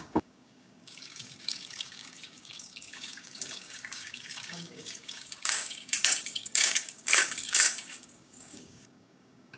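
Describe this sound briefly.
Liquid poured from a cup into an enamel pot of pork pieces.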